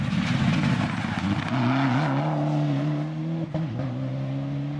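Rally car at full throttle, approaching and passing at speed. A loud, steady engine note is heard over road and tyre noise, with a short break in the note about three and a half seconds in.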